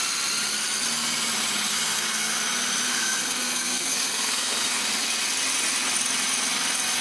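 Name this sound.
table saw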